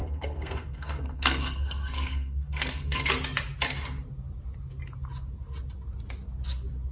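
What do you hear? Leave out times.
Metal clinking and rattling from hand work on a stripped Jaguar V12 block: the loose timing chain and hand tools knocking against the front of the engine, many irregular clinks, some ringing briefly. A steady low hum runs underneath.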